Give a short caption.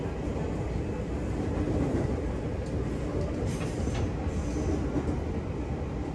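Steady running noise of a Jakarta KRL commuter electric train in motion, a dense low rumble without pauses.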